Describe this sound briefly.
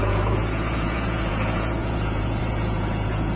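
A JCB 3DX backhoe loader's diesel engine runs steadily under load while the backhoe arm works, with a few sharp clunks along the way.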